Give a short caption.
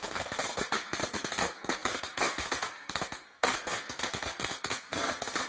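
A string of firecrackers going off in a rapid, continuous crackle of loud pops.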